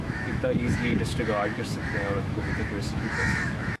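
A man speaking, with crows cawing over and over in the background.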